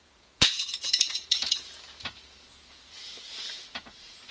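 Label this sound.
air pistol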